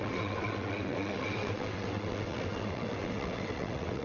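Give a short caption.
Electric passenger trains running through a station platform: loud, steady rail and wheel noise with brief wheel squeals.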